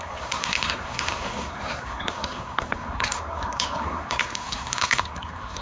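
A person biting and chewing food, heard as a scatter of sharp, irregular clicks.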